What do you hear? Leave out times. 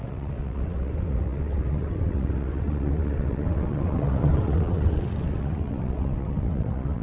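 City road traffic running steadily.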